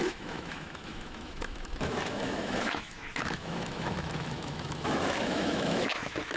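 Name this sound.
skateboard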